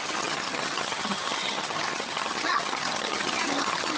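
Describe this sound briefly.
Light rain on tent fabric: a steady hiss dotted with small drop ticks.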